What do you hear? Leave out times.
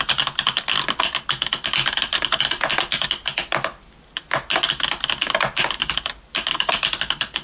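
Typing on a mechanical keyboard fitted with stock SP-Star Polaris Gray 67g linear switches, an aluminium plate and GMK keycaps.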